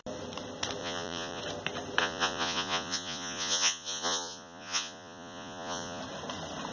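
Cheese being grated on a flat metal hand grater: a run of irregular scratchy clicks and taps, thickest and loudest about three and a half seconds in, then only a few scattered taps.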